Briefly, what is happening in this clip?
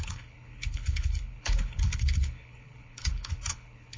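Computer keyboard typing: irregular short runs of keystroke clicks with brief pauses between them.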